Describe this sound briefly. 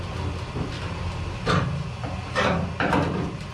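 Steel screwdriver prying and scraping against sheet-steel brackets on a 1955 Chevrolet pickup's cab floor.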